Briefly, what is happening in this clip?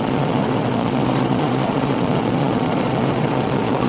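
Robinson R44 helicopter's piston engine and rotors heard from inside the cabin in cruising flight: a steady drone with a constant low hum and a wash of airflow noise.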